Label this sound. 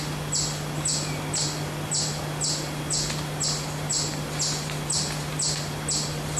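insect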